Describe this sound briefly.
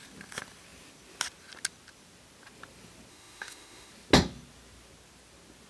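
Handling noise from a handheld camera: scattered faint clicks and rustles.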